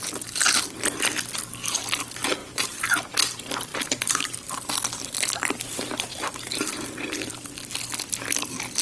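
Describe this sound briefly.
Crispy garlic fried chicken being bitten and chewed: the crisp fried coating crackles and crunches again and again, with softer chewing sounds in between.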